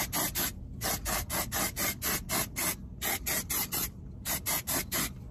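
A hand-held spray being sprayed around a car interior in rapid short spritzes, about three or four hisses a second, in runs with brief pauses between.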